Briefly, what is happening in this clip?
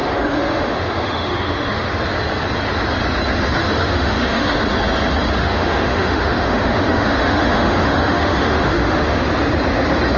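Freight train cars rolling past at speed: a steady rumble and rattle of steel wheels on the rails.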